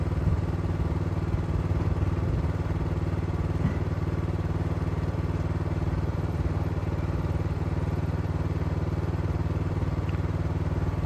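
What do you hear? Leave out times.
A Wood-Mizer LX55 sawmill's 14 hp Kohler Command Pro engine running steadily, with a few short knocks over it.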